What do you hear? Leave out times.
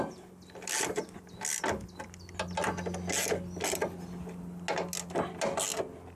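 Ratchet wrench being worked back and forth on a bolt, clicking in short irregular bursts with each return stroke.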